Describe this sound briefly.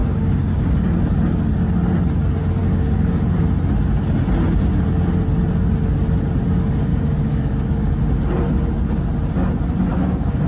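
Narrow-gauge diesel locomotive's engine running steadily, heard from inside the driver's cab.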